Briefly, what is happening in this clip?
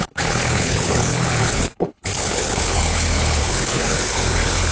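DeWalt 20V cordless reciprocating saw running, its blade cutting through a cast aluminum intake manifold held in a vise.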